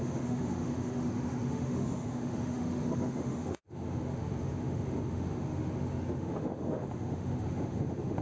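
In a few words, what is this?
boat engine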